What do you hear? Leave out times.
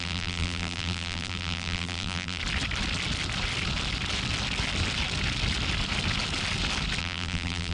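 Steady rush of wind over the microphone of a camera mounted on a moving motorcycle at highway speed, with a low rumble of road and engine noise underneath.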